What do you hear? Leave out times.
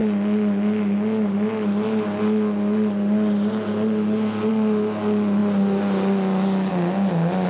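Dodge Ram pickup's diesel engine running hard under load as it drags a pulling sled.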